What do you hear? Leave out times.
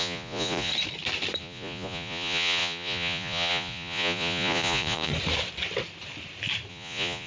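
A pet otter moving about on bedding: irregular scuffling, rustling and light pattering on the blankets.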